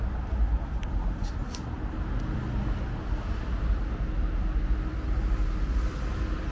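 City street traffic noise: a steady low rumble of passing cars, with a few brief sharp clicks between a half and one and a half seconds in.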